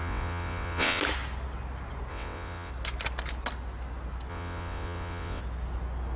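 .22 FX Indy pre-charged air rifle firing one shot: a sharp crack with a second smack a fraction of a second after it. About two seconds later comes a quick run of clicks as the side cocking lever is pulled back and pushed forward to chamber the next pellet.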